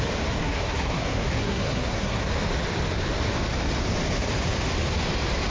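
Steady rushing of a fast, flood-swollen muddy river, an even hiss over a heavy low rumble.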